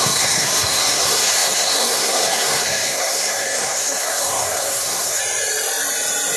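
Abrasive chop saw running under load, its cut-off disc grinding steadily through a metal rod with a loud, even, hissing grind.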